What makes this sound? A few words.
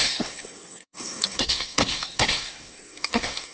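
hammer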